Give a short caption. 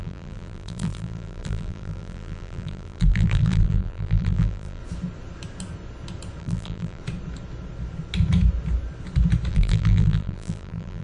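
Typing on a computer keyboard: irregular bursts of keystrokes with short pauses between, entering words. Dull low thuds come in clusters among the keystrokes and are the loudest parts.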